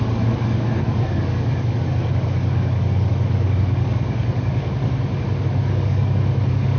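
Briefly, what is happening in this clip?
Cummins ISL9 inline-six turbodiesel of a 2012 NABI 40-foot transit bus, heard from on board with the bus under way, running with a steady deep drone.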